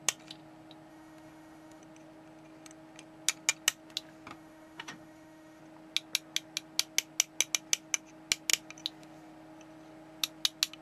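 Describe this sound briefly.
Light hammer taps on the back of a flat graver made from a hardened concrete nail as it cuts into a coin.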